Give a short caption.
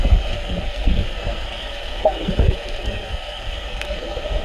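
Water moving around a submerged camera.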